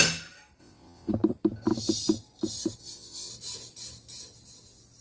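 Roasted sesame seeds being tipped out of a metal kadhai onto a steel plate: a brief scrape, a quick run of light metal knocks, then the soft hiss of the seeds sliding out, fading toward the end.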